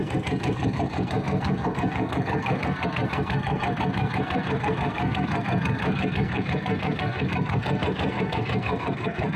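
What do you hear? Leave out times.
Small fishing boat's engine running steadily with a rapid, even chugging.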